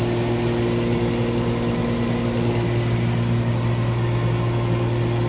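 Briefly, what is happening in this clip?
Cabin drone of the Cessna 340's twin turbocharged six-cylinder piston engines and propellers in cruise flight, heard from inside the cockpit. A steady, loud hum, with a few higher tones in it that fade in and out.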